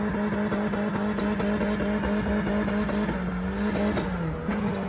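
Car engine held at high revs during a burnout, the drive tyres spinning in place; about three seconds in the revs start to fall and keep dropping as the driver backs off.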